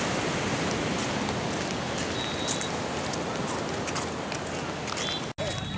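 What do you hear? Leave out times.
Steady rushing outdoor noise with indistinct voices of people nearby and a few short high chirps.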